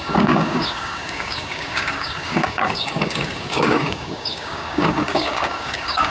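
A few sharp knocks and clatters of objects being handled, the loudest about four seconds in, with small birds chirping in the background.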